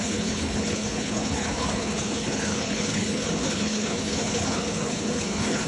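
Steady machine hum with a constant low droning tone under an even wash of noise, starting abruptly.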